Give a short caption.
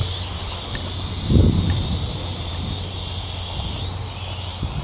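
Small quadcopter's electric motors whining.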